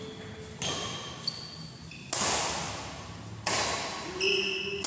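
Badminton doubles rally in an echoing hall: four sharp racket strikes on the shuttlecock, about one every second and a half, with short high squeaks of shoes on the court floor between them.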